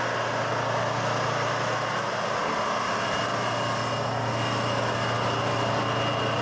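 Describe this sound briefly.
Old hydraulic crawler excavator running, its engine holding a steady low note under a steady high whine while the boom and bucket are worked and the upper swings.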